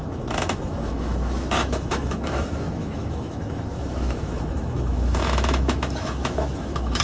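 Pencil scratching on hardboard as it is drawn along the edge of a perspex sheet, in a handful of short strokes with the longest about five and a half seconds in.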